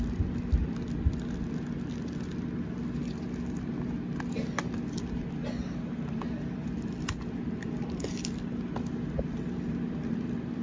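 Fingers picking at the cellophane shrink-wrap on a plastic CD jewel case: scattered small clicks and crinkles, with a brief rustle of the plastic about eight seconds in, over a steady low hum in the background.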